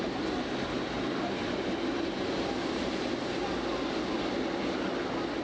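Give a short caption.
Four GEnx-2B67 turbofans of a Boeing 747-8F running at taxi power, a loud, steady rushing whine.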